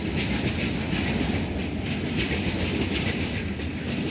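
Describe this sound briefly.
Freight train wagons rolling past: a steady rumble with the wheels clicking over rail joints throughout.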